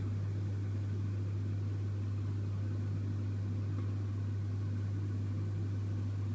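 Steady low rumble inside a moving train carriage, with a constant low hum and no distinct events.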